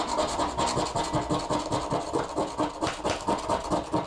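Metal scraper rasping across a magnesium fire-starter block in quick, even back-and-forth strokes, several a second, scraping off the block's black coating.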